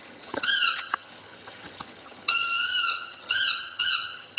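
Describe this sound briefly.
Rubber squeaky toy squeezed over and over: many short, high squeaks at a steady pitch, often in quick pairs and runs.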